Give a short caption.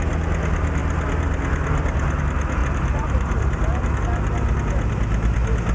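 John Deere 720 diesel's two-cylinder engine running hard under load while pulling a weight-transfer sled, with a steady low note.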